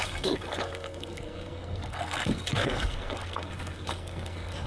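Lake water splashing and lapping at the side of a boat as a hooked bass is drawn to the hull and grabbed by hand, with a few sharper splashes about two and a half seconds in.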